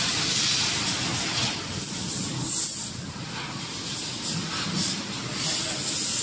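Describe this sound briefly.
A steady hiss with irregular louder surges of high hiss.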